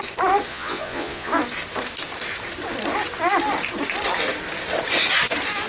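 Three-day-old puppies giving short, high, squeaky whimpers several times while nursing, over faint small clicks, with a brief rustle near the end.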